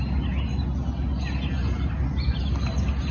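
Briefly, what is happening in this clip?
Outdoor ambience.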